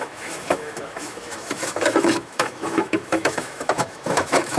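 A hard plastic battery cover being worked into place over the battery. It gives irregular knocks, clicks and scraping of plastic against plastic trim.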